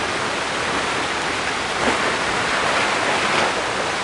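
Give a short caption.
Heavy Pacific surf washing and crashing over basalt rocks: a steady rush of churning water with a few louder surges.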